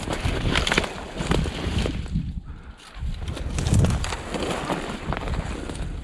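Footsteps crunching through dry grass, brush and thin snow, about one step a second, with stems swishing against clothing and wind rumbling on the microphone.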